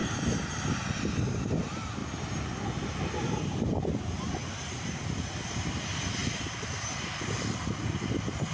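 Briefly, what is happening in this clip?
Jet airliner engines running at takeoff power, heard across the airfield: a steady rushing noise.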